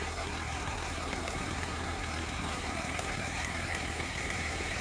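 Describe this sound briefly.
Denyo diesel generator's six-cylinder Hino engine running steadily, purring, freshly serviced with new oil, filters, radiator hose and fan belt.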